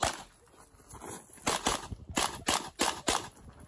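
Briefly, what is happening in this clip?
Pistol shots fired in rapid strings of two to six, with short pauses between the strings.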